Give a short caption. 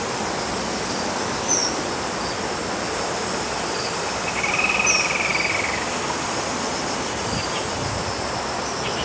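Steady, high-pitched chorus of cicadas.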